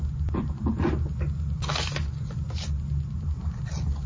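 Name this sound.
pouring water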